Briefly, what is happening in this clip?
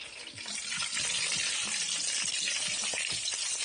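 Whole porgies deep-frying in a pot of hot oil.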